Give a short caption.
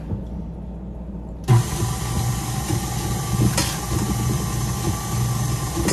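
A spoon clicks against a stainless steel bowl several times while stirring flour.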